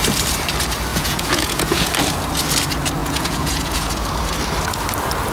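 Paper takeaway bag rustling and crinkling as hands rummage inside it, with irregular crackles and a sharper rustle about two seconds in.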